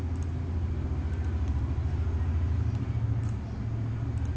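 Computer mouse clicking several times, short light clicks, some in quick pairs, over a steady low hum.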